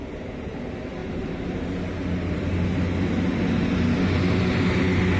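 EP09 electric locomotive hauling an express passenger train through the station, growing steadily louder as it approaches and draws level: a steady low hum over a rising rush of wheels on rail.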